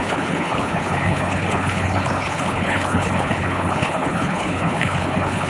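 Rescue truck engine idling steadily with a constant low hum, and faint short ticks about once a second.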